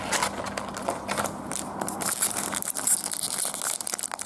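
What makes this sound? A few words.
pack wrapper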